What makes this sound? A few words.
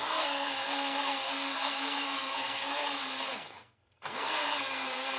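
blender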